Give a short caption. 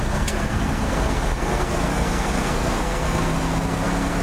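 Race car's engine heard from inside the cockpit under hard driving, its pitch rising and dropping again and again as it accelerates and backs off through the corners, over constant road and wind noise.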